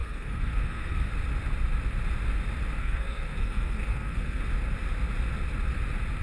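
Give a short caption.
Steady rush of wind noise on the microphone from airflow during paraglider flight.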